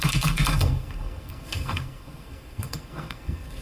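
Computer keyboard keystrokes: a quick run of several keys in the first second, then a few single key presses spaced out after it.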